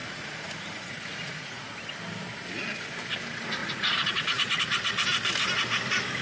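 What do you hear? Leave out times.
Wildebeest herd calling.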